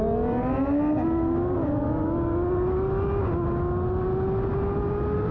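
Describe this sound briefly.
A tuned Suzuki GSX-R1000R inline-four accelerating hard from a standing start.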